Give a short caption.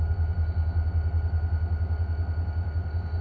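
Freight train's diesel locomotive running with a steady low rumble and a thin high whine.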